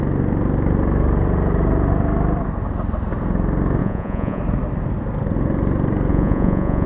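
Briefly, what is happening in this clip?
Go-kart engine running under throttle, heard from on board the kart.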